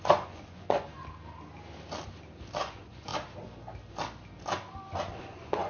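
Chef's knife chopping fresh parsley and coriander on a plastic cutting board: about ten sharp knocks of the blade striking the board, at an uneven pace.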